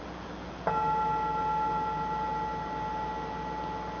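A singing bowl struck once about a second in, ringing on with several steady tones that fade slowly, sounded to open a period of silent meditation.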